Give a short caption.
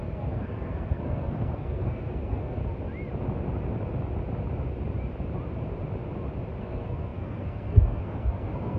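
Surf breaking on a sandy beach: a steady rush of waves with some wind on the microphone.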